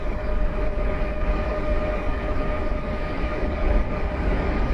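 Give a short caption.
Railway locomotives at low speed: a DB Class 152 electric running light, with a steady whine over a heavy low rumble.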